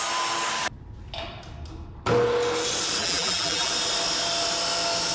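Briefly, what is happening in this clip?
Electric chop saw cutting heavy-gauge steel stud, running loud and steady through the metal.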